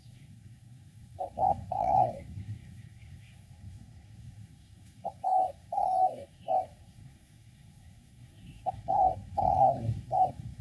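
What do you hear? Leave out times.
Spotted dove cooing.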